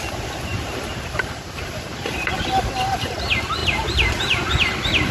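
A bird calling: a quick run of six falling whistled notes, about three a second, over low background noise. A single sharp click comes just before the calls.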